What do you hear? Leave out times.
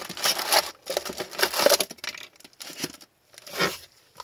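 Plastic shrink-wrap on a trading card hobby box being slit with a box cutter and torn off, crinkling and crackling in bursts with quieter pauses between.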